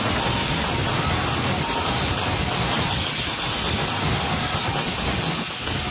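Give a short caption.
Angle grinder with its disc grinding down tack welds on a mitred joint of thin-wall 14-gauge steel tube, smoothing the tacks before the weld bead is run. It spins up.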